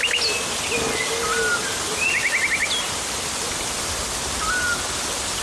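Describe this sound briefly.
Birds calling over a steady hiss of rushing water.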